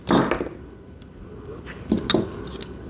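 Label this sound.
scissors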